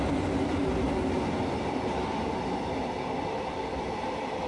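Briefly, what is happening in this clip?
JR Freight EF81 electric locomotive (EF81-454) passing at speed.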